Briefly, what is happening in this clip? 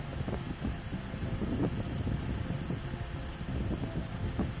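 Wind buffeting the microphone, a heavy, unsteady low rumble.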